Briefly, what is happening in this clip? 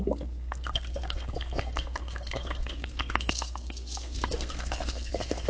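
Wet mouth sounds close to a binaural microphone.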